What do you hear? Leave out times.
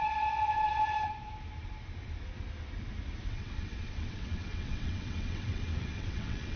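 Steam locomotive No. 85.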